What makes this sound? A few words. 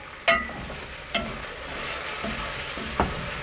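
cooking pot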